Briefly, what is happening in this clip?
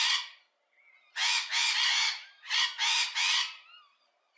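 Parrot screeching.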